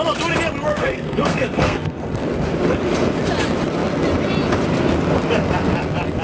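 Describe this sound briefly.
San Francisco cable car running along its track: a continuous low rumble with scattered clanks from the car on its rails and cable, with passengers' voices mixed in.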